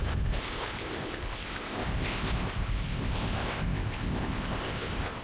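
Wind buffeting the microphone in low rumbling gusts, strongest in the first half-second, over a steady rush of wind and surf.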